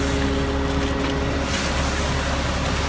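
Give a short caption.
Ready-mix concrete mixer truck's engine running steadily, a continuous hum with a low rumble and a few held tones, while its drum turns to discharge concrete down the chute.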